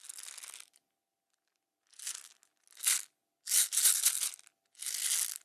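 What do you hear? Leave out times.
Small marbles rattling inside a hard clear plastic container shaken by hand, in short bursts of shaking separated by brief pauses.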